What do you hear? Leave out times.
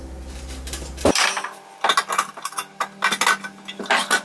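Pliers working on the pressed sheet-metal housing of an antique kitchen scale during disassembly.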